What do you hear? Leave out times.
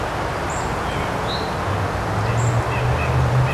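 Small birds chirping, short high calls scattered throughout, over steady outdoor background noise.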